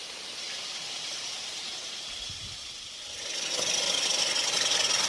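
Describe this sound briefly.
Live-steam garden-scale locomotive running with its coaches on 45 mm gauge track: a steady hiss of steam with mechanical running noise.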